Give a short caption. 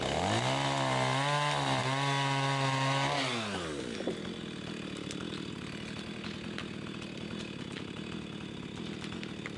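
Two-stroke chainsaw idling.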